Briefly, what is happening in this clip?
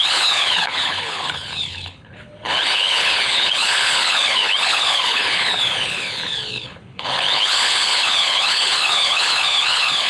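INGCO ID6808 13 mm corded impact drill, in plain drilling mode with a 3.2 mm bit, boring into steel angle iron. The motor runs at full speed under load and the bit against the steel gives a repeated falling screech.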